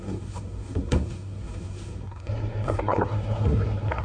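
A few light knocks and clicks in a hollow space, then a steady low hum that starts about two and a half seconds in.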